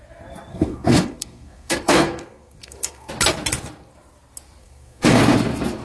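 A series of irregular knocks and clunks, then a louder, longer clatter about five seconds in that fades over about a second.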